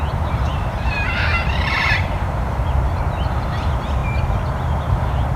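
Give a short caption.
Wild parrots squawking.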